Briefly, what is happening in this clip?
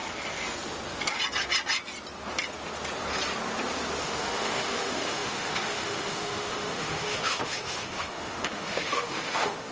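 Metal spatula clanking and scraping against a wok, with frequent sharp strikes, over the steady sizzle of noodles frying.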